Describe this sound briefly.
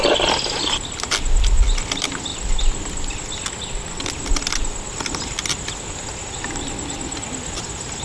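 Knife blade cutting and shaving a wooden spoon blank.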